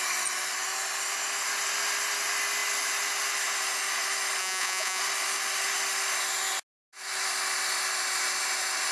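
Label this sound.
electric drill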